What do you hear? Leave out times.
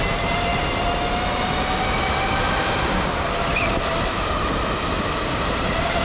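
Electric go-kart's motor whining under a steady rush of wind and tyre noise.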